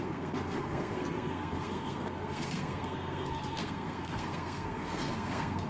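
Hands handling a small cardboard crayon box and sliding it open, with scattered light scrapes and clicks over a steady faint hum.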